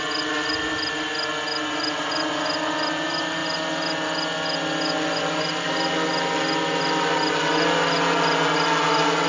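Eye-Droid 6 hexacopter's electric motors and propellers humming steadily as the craft climbs, getting slightly louder in the second half. Over it an insect chirps, a short high chirp repeating about two and a half times a second.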